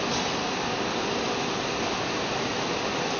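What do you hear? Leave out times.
Steady drone of idling double-decker coaches, engines and air-conditioning running, in an enclosed concrete bus terminal.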